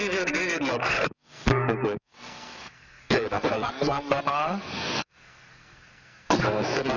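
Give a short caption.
Aviation radio voice transmissions heard through the aircraft's headset audio. Several short calls cut in and out abruptly, with a low hiss in the gaps between them.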